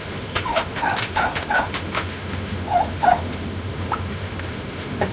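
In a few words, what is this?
turkey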